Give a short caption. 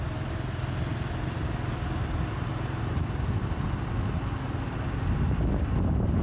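Low rumbling road and wind noise from a moving vehicle, with wind buffeting the microphone.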